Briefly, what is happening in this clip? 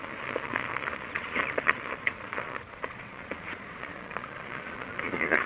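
Footsteps crunching and scuffing on loose rock and gravel as two men scramble up a stony slope, heard as scattered small irregular clicks over a steady hiss.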